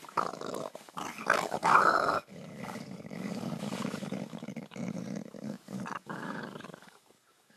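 American Staffordshire terrier growling: a long, rough growl starting under half a second in, broken by a few short pauses, loudest about one and a half seconds in and dying away just before the end.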